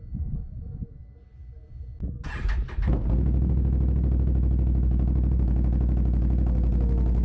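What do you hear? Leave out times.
Can-Am Outlander 1000 ATV's Rotax V-twin engine starting through a freshly fitted RJWC aftermarket exhaust with no silencer insert.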